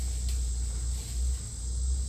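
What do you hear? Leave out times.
Steady high-pitched insect chorus.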